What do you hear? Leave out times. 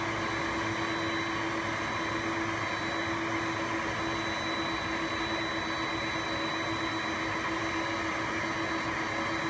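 Steady jet-turbine whine and rush around a parked Boeing 747-400: a rushing hiss with a thin high whistle and a low hum, unchanging throughout.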